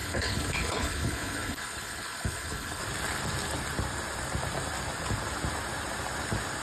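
Sugar syrup at a rolling boil with paneer balls for rasmalai, bubbling and popping steadily. A metal ladle clinks against the pot twice in the first second.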